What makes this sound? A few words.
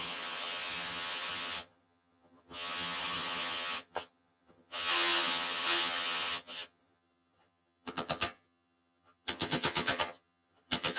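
power drill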